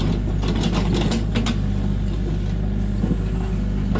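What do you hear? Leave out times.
LiuGong hydraulic excavator's diesel engine running steadily as the boom, arm and bucket are worked.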